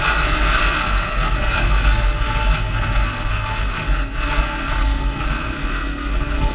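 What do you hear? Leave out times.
A vehicle driving at road speed: steady rumble of wind and road noise with an engine running underneath.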